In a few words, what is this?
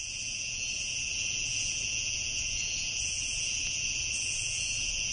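trilling sound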